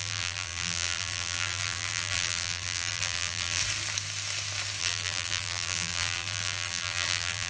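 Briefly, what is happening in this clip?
Broccoli, carrots and minced meat sizzling in a frying pan while being stirred with a plastic spatula, with a steady low hum underneath.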